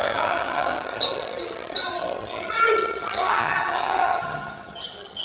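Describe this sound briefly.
Basketball game in a gym: a ball bouncing on the hardwood floor with sharp clicks and knocks, amid indistinct shouting from players and coaches, all echoing in the large hall.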